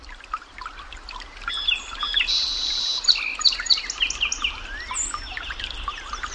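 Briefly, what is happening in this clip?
Birds chirping and trilling over a faint steady background.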